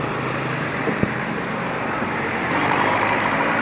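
Steady engine rumble with a low hum, a sharp click just after a second in, and a swell of louder noise a little before the end.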